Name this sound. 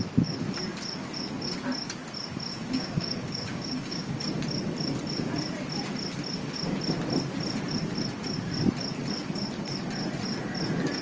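cricket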